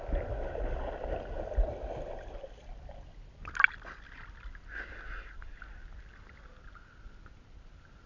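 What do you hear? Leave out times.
Lake water splashing as a waterproof action camera plunges under the surface.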